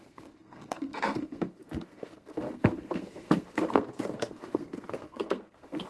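A doll's packaging box being worked apart by hand: irregular clicks and crackles of the packaging, with one sharper snap near the end.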